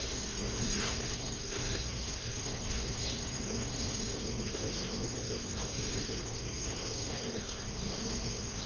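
A steady, high-pitched drone of forest insects, with faint short chirps repeating underneath.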